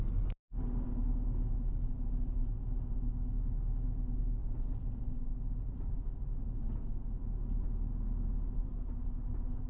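Bus engine and road noise heard from inside the passenger cabin while the bus is driving: a steady low drone with a hum. The sound cuts out for an instant about half a second in.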